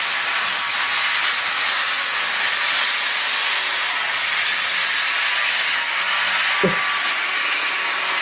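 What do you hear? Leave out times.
HO scale model train running on its track: the small electric motor whirs steadily along with the wheel noise, with a few single clicks.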